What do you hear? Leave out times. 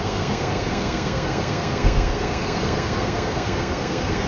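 Steady roar of ocean surf breaking on a rocky shore.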